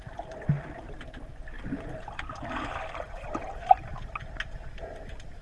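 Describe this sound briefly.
Underwater sound picked up through a GoPro's waterproof housing: muffled, gurgling water movement with scattered small crackles and clicks and a few louder knocks.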